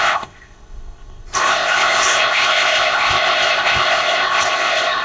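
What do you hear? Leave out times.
Honda CB750's inline four-cylinder engine cranked on its electric starter, primed with brake cleaner and the choke on, for a first start after years standing. A short burst of cranking, a pause.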